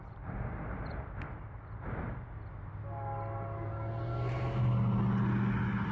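Approaching Union Pacific GE C44AC diesel locomotive, a low rumble at first, then its multi-chime air horn sounding one long held blast that begins about two and a half seconds in and is still going at the end.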